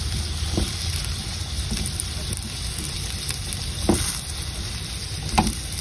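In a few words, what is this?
frying food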